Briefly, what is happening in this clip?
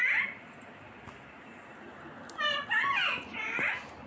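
A green parakeet gives short, high, voice-like calls.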